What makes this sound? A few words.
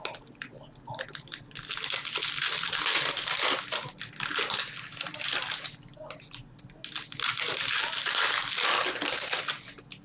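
foil wrapper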